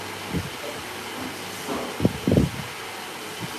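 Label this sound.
clay modelling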